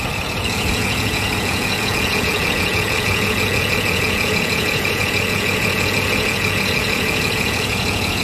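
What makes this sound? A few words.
truck engine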